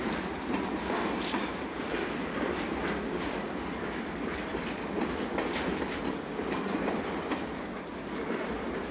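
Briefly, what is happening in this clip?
Freight train cars rolling past, their steel wheels rumbling steadily on the rails with a continuous run of irregular clicks and clacks.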